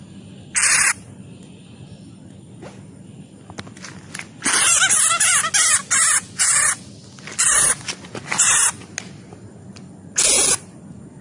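Injured bat on the ground giving harsh, high-pitched distress screeches in short calls, after being caught and bitten by a cat. There are about ten calls: one about half a second in, a rapid run from about four and a half to eight and a half seconds in, and a last one near the end.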